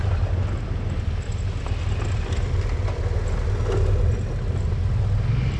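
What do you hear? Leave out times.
BMW R1200GS boxer-twin motorcycle engine running steadily under way on a gravel track.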